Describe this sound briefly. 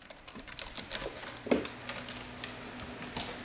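A cat's claws and paws scratching and catching on the carpet and sisal of a cat tower.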